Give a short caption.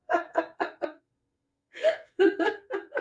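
A woman laughing hard in three runs of quick 'ha-ha-ha' pulses.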